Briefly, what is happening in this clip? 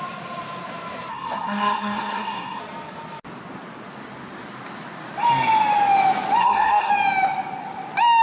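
Emergency vehicle sirens in city traffic. A fire truck's siren slowly falls in pitch as the truck pulls away.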